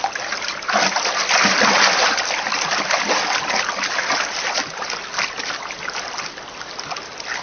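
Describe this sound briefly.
River water splashing and rippling unevenly as a wildebeest swims across.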